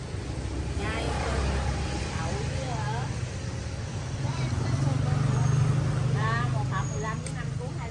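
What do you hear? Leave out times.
Roadside traffic: vehicle engines running close by, swelling and fading as they pass, with people talking in the background.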